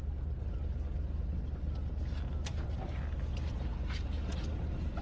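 Boat engine running with a steady low hum, with a few scattered light clicks over it.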